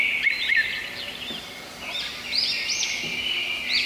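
Small birds chirping in the background: a quick run of high chirps in the first second, then after a short lull more arching, whistled notes. A faint steady low hum runs underneath.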